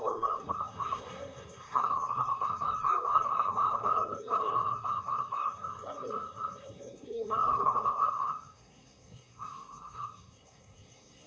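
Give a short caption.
Zebra doves (perkutut) cooing: repeated phrases of loud, rapid, trilled notes mixed with lower, falling coos.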